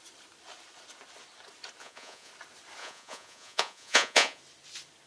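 Hands handling a wallet holster and smoothing denim jeans: soft rustling and light taps, with three short, louder brushes about four seconds in.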